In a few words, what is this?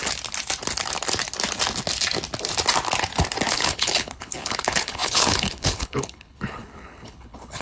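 foil wrapper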